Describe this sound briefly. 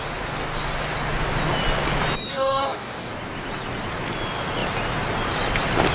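Outdoor rural ambience: a steady hiss that slowly swells.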